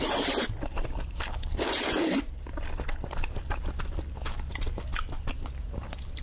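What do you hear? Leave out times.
Person slurping noodles and chewing.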